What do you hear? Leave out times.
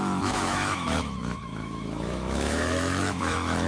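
Motorcycle engine revving, its pitch rising and falling several times.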